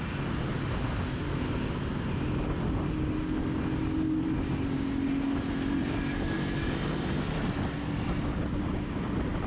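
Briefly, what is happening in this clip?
Steady, loud vehicle noise with wind buffeting the microphone.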